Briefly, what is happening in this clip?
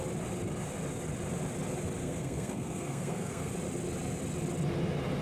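A long freight train of loaded container wagons rolling steadily past, steel wheels running on the rails. Over it is a high-pitched shrill that holds steady for long stretches and breaks into rapid regular pulses at times.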